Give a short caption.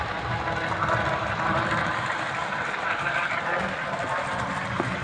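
HO-scale model train running on sectional track: the small locomotive's electric motor whirring, with the wheels of the engine and boxcars rattling over the rails.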